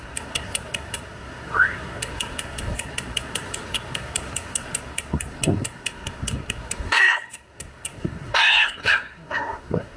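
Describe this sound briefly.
Chow chow puppies about 25 days old giving short rising yelps and whimpers now and then.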